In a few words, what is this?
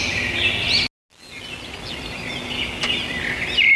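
bird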